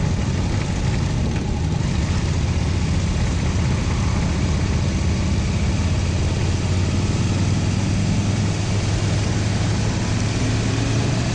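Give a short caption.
Motorcycle engine running steadily while riding, heard from on the bike with wind and road noise rushing over the microphone.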